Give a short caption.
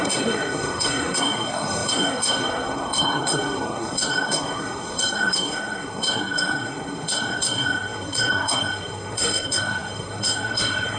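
Level-crossing warning bell of AŽD 71 signals ringing in regular strokes throughout.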